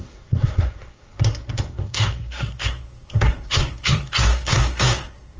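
Cordless impact driver hammering in a string of short trigger bursts as it tightens a bolt on a mobility scooter's frame. The bursts come thicker and louder from about a second in.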